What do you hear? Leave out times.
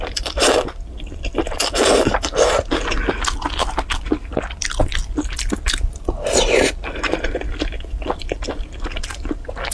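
Close-miked eating: chewing with many small wet mouth clicks, broken by several longer, louder slurps of thin noodles from a spicy broth.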